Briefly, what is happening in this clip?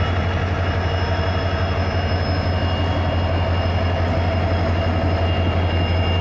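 WDP4D diesel-electric locomotive pulling away under power, with a steady low engine drone and a whine that fades as it passes.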